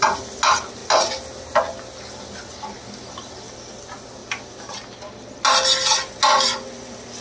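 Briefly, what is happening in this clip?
Perforated metal spatula clinking and scraping against a steel tawa as tomatoes are mashed in the spiced sauce, with a sizzle from the hot liquid. A few strikes come early.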